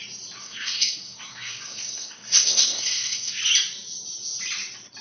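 A flock of pet budgerigars chattering and chirping in quick, scratchy, irregular bursts, loudest about two and a half seconds in, where a flutter of wings also sounds.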